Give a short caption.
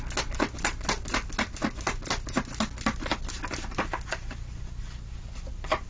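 A tarot deck being shuffled by hand.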